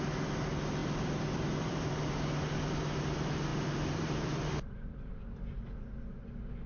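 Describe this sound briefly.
Claas Dominator 96 combine harvester running, in clips cut together. First there is a steady hum as its unloading auger pours grain into a trailer.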